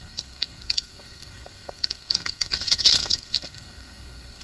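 A rooster scratching and pecking through dry leaf litter: scattered crackles and rustles, with a denser burst of crackling around three seconds in.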